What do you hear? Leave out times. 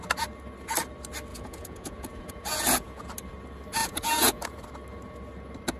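Bosch cordless screwdriver driving screws into a server's sheet-metal chassis in short spins.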